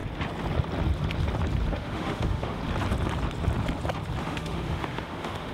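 Wind buffeting the microphone aboard a sailing F18 catamaran, with water rushing past. The sound comes in just after the start and runs loud and rough, with a heavy low rumble and scattered crackles.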